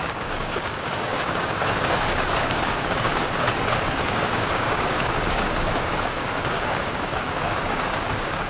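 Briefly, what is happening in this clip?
Rain from a night thunderstorm falling steadily on the campervan, an even hiss.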